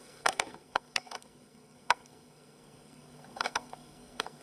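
Sharp, irregular clicks and ticks of camera handling while zooming, several coming in quick pairs and triples, over a faint steady hum.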